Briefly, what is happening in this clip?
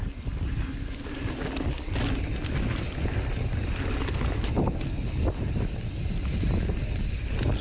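Wind rushing over the camera microphone and mountain bike tyres rolling on a dry dirt singletrack, with frequent clicks and rattles from the bike over bumps.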